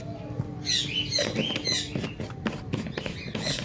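Small cage birds chirping in short high calls, several times over, with a few sharp clicks and taps from a plastic supplement jar being handled and shaken.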